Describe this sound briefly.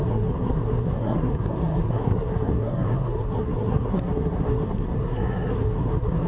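Steady road noise of a car driving at speed: engine, tyres and wind blending into one constant rumble with a faint steady hum.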